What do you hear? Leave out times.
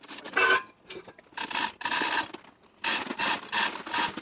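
Manual chain hoist being hauled hand over hand to lift a metal lathe.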